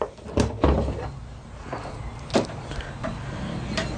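Plastic parts of a Ridgid shop vac head and its muffler attachment being handled. There are a few separate clicks and knocks, the sharpest about two and a half seconds in.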